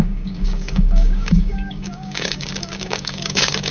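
Two soft knocks in the first second and a half, then the foil wrapper of an Origins football card pack being torn open and crinkled by hand, a dense crackling that builds toward the end.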